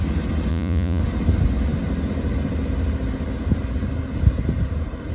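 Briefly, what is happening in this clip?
Diesel multiple unit, a Class 158 and Class 165, running under power as it pulls away, a steady low engine drone.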